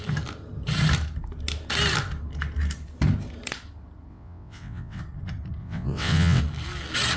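A screwdriver driving a long screw into the metal faceplate of an ERA multipoint lock gearbox: several short scraping bursts from the screw and bit, a sharp click about three seconds in, and metal parts being handled.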